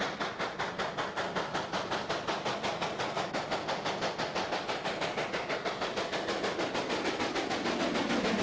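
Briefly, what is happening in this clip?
Steam locomotive working hard.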